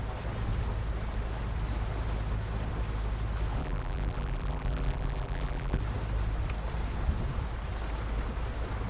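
A motor cruiser under way: a steady low engine hum and rushing water, with wind rumbling on the microphone.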